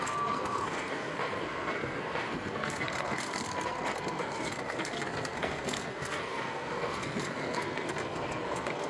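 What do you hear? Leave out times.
R62A subway car running on elevated track.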